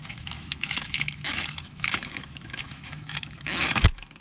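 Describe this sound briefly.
Rustling, crackling and scraping of a gloved hand working corrugated plastic wire loom and wiring against the underside of a truck's floor pan.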